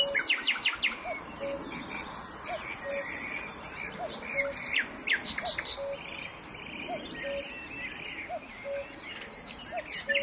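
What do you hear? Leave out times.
Wild birds chirping and calling.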